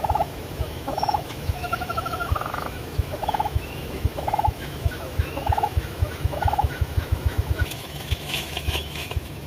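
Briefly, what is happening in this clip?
Wild turkeys calling faintly: a run of short, evenly spaced calls.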